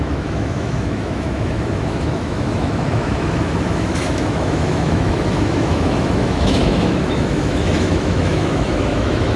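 Street traffic rumbling steadily as cars and a box truck drive across the streetcar tracks, growing louder from about halfway as a TTC Bombardier Flexity Outlook streetcar rolls in near the end.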